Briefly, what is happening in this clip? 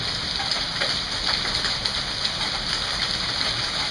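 Rain mixed with hail falling steadily on a lawn and concrete walkway, an even hiss.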